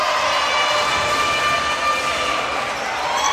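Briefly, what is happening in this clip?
Volleyball rallies in a large, echoing gym: the ball is struck and thuds, and players and spectators break into several bursts of shouting and cheering as points are won.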